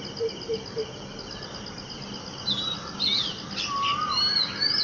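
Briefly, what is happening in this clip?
Oriental magpie robin singing, played from a field recording.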